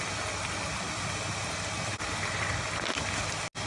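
Pot of water at a rolling boil on a gas stove: a steady low rumble and hiss. A brief rustle about three seconds in.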